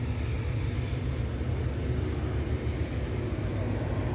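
Steady low rumble of a diesel train engine running, even throughout with no distinct strokes.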